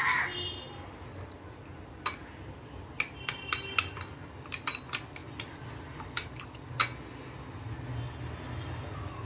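Metal spoon stirring cornflour and water in a small bowl: a string of light clinks and taps against the bowl, some of them ringing briefly, from about one and a half seconds in until about six and a half seconds in, over a steady low hum. A short rasping noise comes just after the start.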